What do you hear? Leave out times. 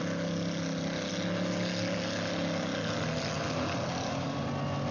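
Full-size demolition derby cars' V8 engines running and idling together.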